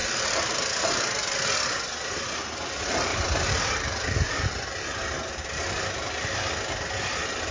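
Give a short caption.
Hand-cranked poultry curtain winch being turned, its gears rattling against a steady background noise.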